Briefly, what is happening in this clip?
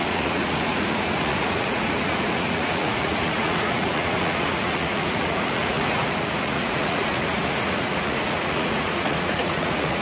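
Dudhsagar Falls in heavy flow: a loud, steady rush of falling water that never lets up.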